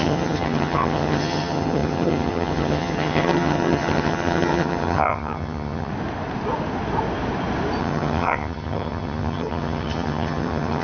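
Freight cars rolling past with a steady rumble of wheels on rail. About five seconds in, this gives way to quieter background, and a dog barks a few short times.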